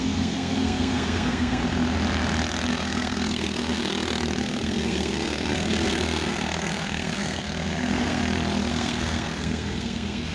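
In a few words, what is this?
race car engine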